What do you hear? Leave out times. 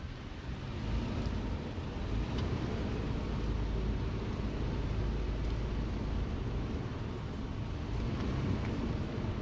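Off-road vehicle driving along a rutted dirt trail: a steady low engine and drivetrain rumble with wind buffeting the microphone.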